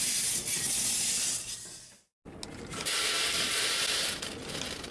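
Coffee beans rattling against a perforated metal rotisserie basket. After a brief break a second, louder rattle follows as the roasted beans pour out of the basket onto a metal tray.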